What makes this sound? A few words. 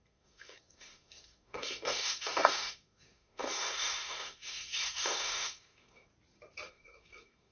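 blowtorch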